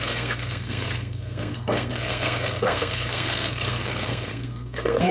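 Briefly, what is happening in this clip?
Tissue paper rustling and crinkling as it is pulled apart and unfolded from a shoe box.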